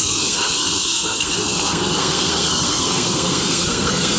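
Steady, loud rush of compressed air from a hose blowing cement dust off the bulk-tanker trailer, with an engine running steadily underneath.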